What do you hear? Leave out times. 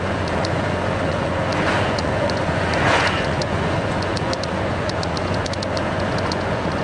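Cabin noise of a heavy vehicle driving at road speed: a steady engine drone over tyre and road noise, with a light ticking rattle throughout.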